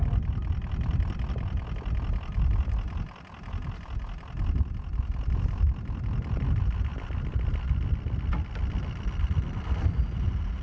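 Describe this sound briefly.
Pickup truck engines running under load as a Ram pickup tows a stuck pickup out of deep snow on a tow strap.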